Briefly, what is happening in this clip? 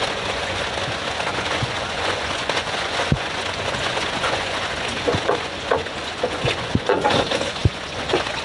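Water running from a hose into a sailboat's deck fill to refill the water tank, a steady rush with scattered knocks and clunks of handling.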